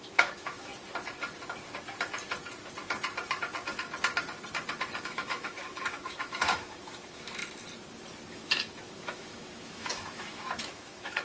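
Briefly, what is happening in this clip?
A Phillips screwdriver backing screws out of a ceiling fan's metal light-kit canopy: long runs of fast, faint ticking as the screws turn, broken by occasional louder clicks.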